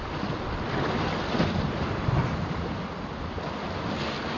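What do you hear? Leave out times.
Sea waves breaking and washing against a rocky shore.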